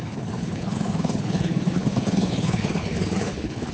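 An engine idling nearby, a steady low-pitched running sound with no change in speed.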